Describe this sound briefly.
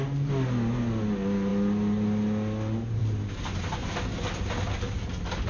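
Racing car engine revving hard, its pitch climbing and falling back again and again as it accelerates and lifts off, with scattered sharp clicks and knocks over it.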